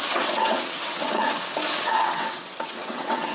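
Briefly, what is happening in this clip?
A mixture of chopped greens, onion and rice flour sizzling in hot oil in a pot while a spatula stirs and scrapes it, with irregular knocks of the spatula against the pot. It is being stir-fried so the tempering coats it well.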